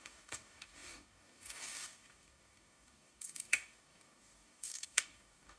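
Crisp water spinach (morning glory) stems snapped apart by hand: a few sharp snaps, with a short rustle of the wet leaves about two seconds in.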